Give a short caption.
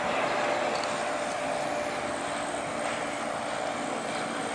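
Twin-turboprop airliner, a Dash 8 Q400, climbing away after takeoff.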